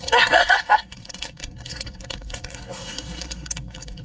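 A woman's high-pitched giggle, short repeated rising-and-falling notes, for about the first second. After it comes faint crinkling and rustling of a plastic gummy-candy packet being handled.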